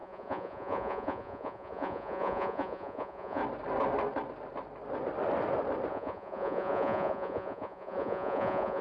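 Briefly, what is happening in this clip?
Musique concrète built from recorded railway sounds.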